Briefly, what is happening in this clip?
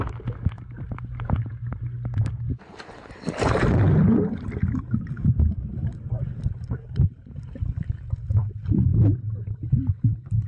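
Muffled sloshing and gurgling of swimming-pool water against a phone's microphone, held at and under the surface while swimming.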